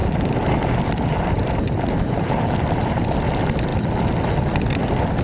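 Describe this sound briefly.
Wind buffeting the microphone of a handlebar camera on a moving road bike, a steady low rumble mixed with tyre and road noise, with a few faint clicks.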